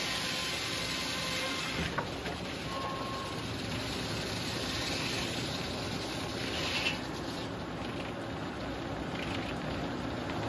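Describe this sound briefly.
Large circular head saw sawing a hard maple log.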